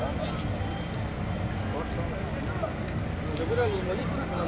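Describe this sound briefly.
Tractor engine running steadily at low speed while it drags a harrow over the dirt track, with people's voices talking on and off over it.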